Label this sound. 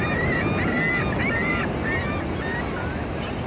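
gull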